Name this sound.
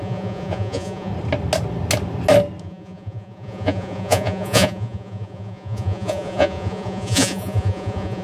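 knife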